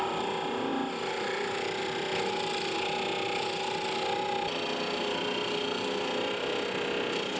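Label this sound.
wood lathe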